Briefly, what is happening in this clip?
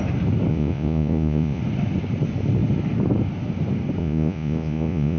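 Komatsu PC200 hydraulic excavator's diesel engine running steadily under load as it works the bucket across the ground, with wind on the microphone.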